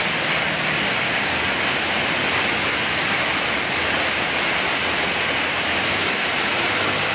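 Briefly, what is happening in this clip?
Heavy rain pouring down in a steady, dense hiss.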